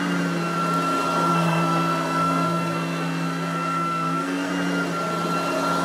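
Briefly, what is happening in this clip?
Riccar Supralite Sand Trap lightweight upright vacuum running on carpet, its motor giving a steady high whine while the brush roll works the pile. The pitch dips slightly now and then as it is pushed back and forth.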